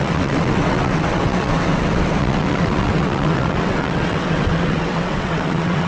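Small waves washing onto soft sand as an even hiss, with a constant low hum underneath.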